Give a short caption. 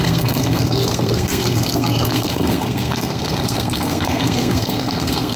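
Thick chicken masala gravy simmering and bubbling in a kadai while a slotted spatula stirs through it.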